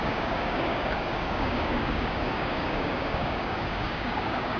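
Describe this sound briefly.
Steady rush of sea surf breaking along the shore and against the breakwater's concrete tetrapods, mixed with wind on the microphone.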